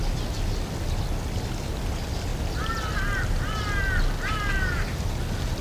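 A crow cawing three times in quick succession, each caw harsh and slightly falling, over a low steady background hum.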